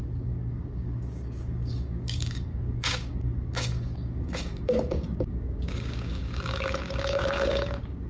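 A metal spoon clicking against a jar and a plastic cup several times, the loudest a ringing tap about four and a half seconds in. Then liquid is poured into the plastic cup for about two seconds, splashing onto the spooned coffee at the bottom.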